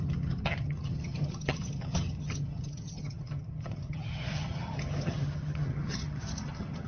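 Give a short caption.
Keys jangling with scattered clicks and a couple of sharp knocks, over a steady low rumble from the phone being handled.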